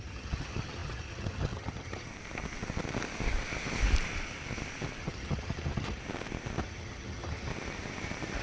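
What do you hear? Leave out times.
Rushing river whitewater heard from a kayaker's camera as the kayak runs a rapid.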